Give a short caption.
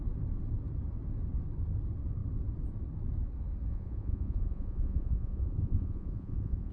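Steady low road noise of a car driving at speed, heard from inside the cabin.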